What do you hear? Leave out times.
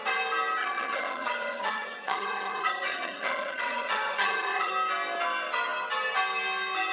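Peal of church tower bells being rung, several bells struck one after another without a break, falling in repeated descending rows of notes.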